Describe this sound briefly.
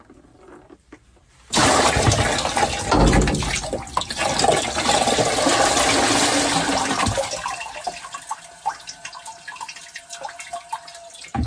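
Water pouring out of a tipped whole-house water filter housing into a plastic bucket.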